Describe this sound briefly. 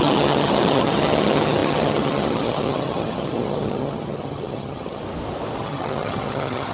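Sea waves breaking and washing against the foot of a sea wall, in two surges.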